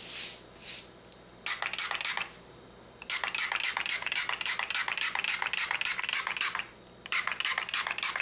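Trigger spray bottle of 99% rubbing alcohol pumped over the top of freshly poured cold process soap, in quick runs of short hissing sprays, several a second, with brief pauses between runs. The alcohol mist keeps soda ash from forming on the exposed soap.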